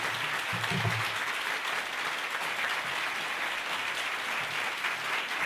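Audience applauding steadily, with a low thump about a second in and another near the end.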